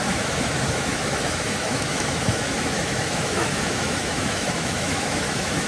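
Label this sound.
stream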